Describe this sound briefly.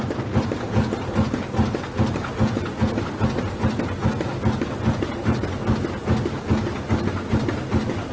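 OSF 300 flexographic printing and punching machine running, its rollers carrying a paper web through.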